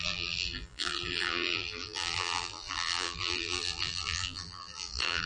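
A person chewing a mouthful of king crab and lamb shank, close to the microphone: soft, wet, uneven mouth sounds. There is a single sharp click about five seconds in.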